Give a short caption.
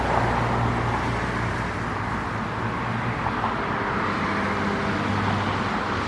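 Road traffic on a nearby street: cars pass, their noise swelling and fading.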